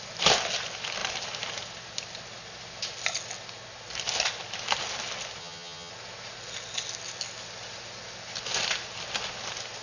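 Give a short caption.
Emulsifying wax pellets poured from a scoop into a glass measuring cup on a kitchen scale: several short pours of pellets rattling into the glass.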